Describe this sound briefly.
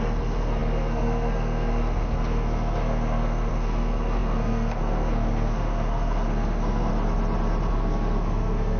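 Diesel engine of a JCB backhoe loader running steadily under load while the backhoe arm is worked by its hydraulic levers, heard from inside the operator's cab.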